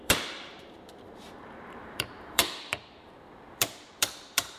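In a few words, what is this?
hammer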